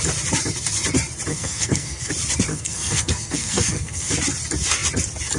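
Flaxseed bread dough being kneaded by hand on a worktop: faint, irregular soft thuds of the hands pressing and pushing the dough.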